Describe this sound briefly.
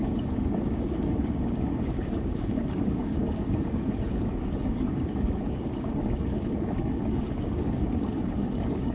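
Steady rushing of water running at a small waterfall.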